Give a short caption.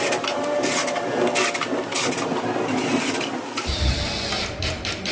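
A small motor-driven machine whirring with a rapid mechanical clatter.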